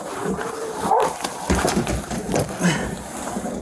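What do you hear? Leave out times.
A cornered feral dog making sounds as a catch pole is worked around its head.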